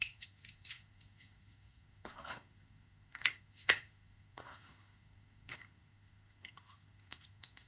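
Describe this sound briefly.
Small plastic clicks and scrapes from a Nokia 3220 being handled as its SIM card is fitted and its clip-on cover is pressed on and snapped into place. The clicks come irregularly.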